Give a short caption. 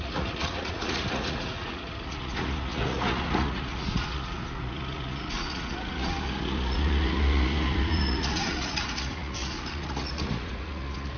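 Crane Carrier cab-over garbage truck with a Wayne Curbtender body, heard at a distance, its diesel engine running steadily.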